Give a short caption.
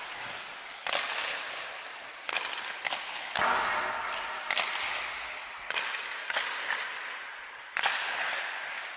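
Ice hockey shots.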